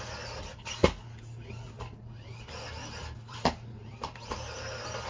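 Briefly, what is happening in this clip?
FMS FCX24 1/24 mini RC crawler's electric motor and geared drivetrain whining in about five bursts as it is throttled up a steep board ramp, with sharp knocks in between as the truck slips back and bumps down. The tires can't get enough grip to hold the climb.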